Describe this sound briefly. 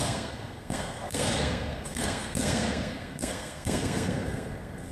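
Wall-ball reps.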